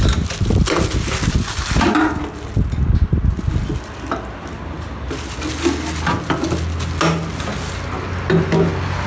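Olive-green steel ammunition box being turned over and handled: scattered metal knocks and clanks, with scraping and handling noise in the first few seconds.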